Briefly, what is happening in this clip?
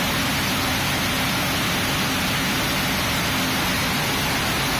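Rieter E 65 cotton comber running at production speed: a steady, loud mechanical din with a faint low hum, unbroken throughout.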